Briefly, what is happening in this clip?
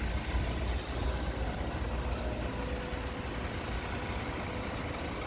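Freightliner Sprinter van's diesel engine idling steadily.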